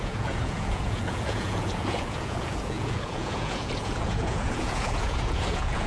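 Wind buffeting the microphone over the wash of open water, with a few faint irregular ticks. It grows a little louder in the last couple of seconds.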